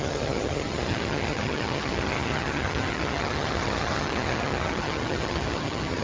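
Steady rushing of Dingmans Falls, a waterfall heard through the woods, with a few short low thumps.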